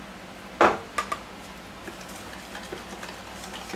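A sharp knock about half a second in, followed by light clicks and scrapes of a utensil stirring a marinade in a plastic tub.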